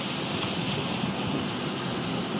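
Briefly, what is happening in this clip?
Steady rush of wind and road noise from a moving car.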